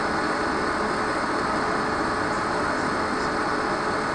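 Steady background hum and hiss picked up by a webcam microphone, with a faint steady tone running through it.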